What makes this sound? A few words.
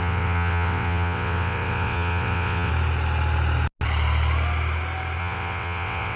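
tractor engine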